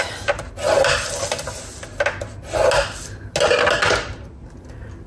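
A scoring stylus scraping along the grooves of a scoring board through cardstock, in a few short strokes with sharp taps between them as the card is turned and repositioned on the board.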